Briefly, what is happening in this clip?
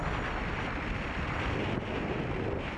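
Wind buffeting an action camera's microphone as a tandem parachute descends under canopy: loud, steady rushing and rumbling.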